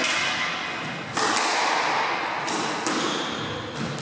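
Squash ball struck by a racket and smacking off the court walls: about four sharp hits at uneven intervals, each echoing in the court.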